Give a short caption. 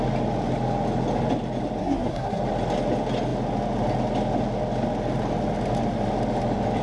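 Compact tractor engine running steadily under load while mowing grass.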